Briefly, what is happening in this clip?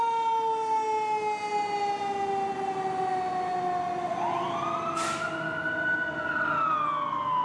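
Sirens of a 2018 Pierce Arrow XT fire engine responding to a call.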